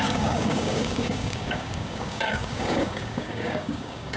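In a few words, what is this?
cooking pot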